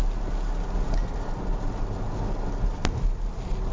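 Porsche Cayman driving on a wet road, heard from inside the cabin: a steady low rumble of engine and road noise. A single sharp click comes about three seconds in.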